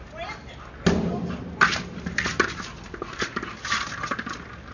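A dog pushing a hard plastic ball across a concrete floor: a loud bump about half a second in, then a run of irregular knocks and scrapes as the ball is nosed and mouthed along.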